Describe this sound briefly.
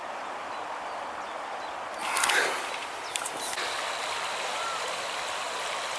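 Steady rushing of a fast-flowing river's current over shallows.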